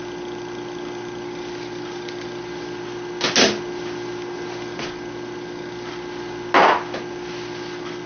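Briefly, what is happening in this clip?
Things being handled and set down: about eight sharp knocks at uneven intervals.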